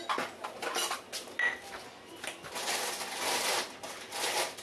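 Kitchenware and metal utensils clattering and clinking as they are handled, with one sharp, ringing clink a little under one and a half seconds in.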